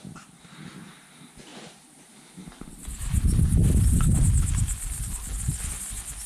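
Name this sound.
insects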